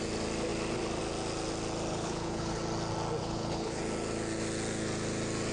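Petrol walk-behind lawn mower running steadily at one even pitch.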